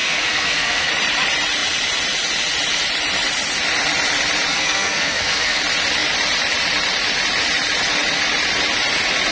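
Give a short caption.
Vertical sawmill band saw running and cutting lengthwise through a large log: a steady, even blade-in-wood noise with a high tone running through it and the machine's running beneath.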